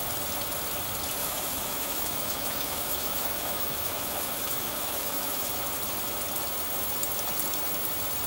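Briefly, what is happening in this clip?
Steady rain falling, an even hiss of drops.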